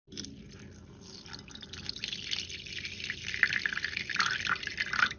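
Water pouring from a plastic jug into a glass dish and splashing over a circuit board, rinsing off vinegar. The pour starts faint, grows louder, and stops shortly before the end.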